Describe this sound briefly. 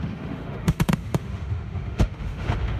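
Aerial firework shells bursting overhead in rapid succession: dozens of sharp bangs, irregularly spaced, over a continuous low rumble.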